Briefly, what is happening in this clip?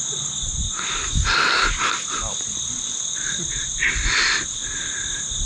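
Insect chorus in a grass field: a steady, high-pitched drone of two even tones. A few brief, duller noises break through.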